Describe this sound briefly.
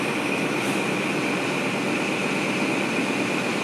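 XPT diesel power car idling at the platform: a steady engine drone with a constant high whine over it.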